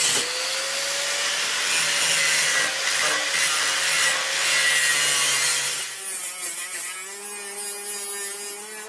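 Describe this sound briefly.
Angle grinders working a steel bar clamped in a vise. A small cordless angle grinder whines in short starts and runs, its pitch wavering under load.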